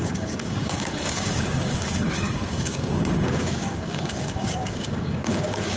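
Dry cement crumbled in the hand and poured from the fist onto a heap of cement dust: a soft gritty crunching and trickling hiss that swells about three seconds in, with a few sharp clicks of hard grains and small lumps landing.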